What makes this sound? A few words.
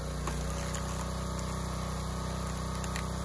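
log splitter engine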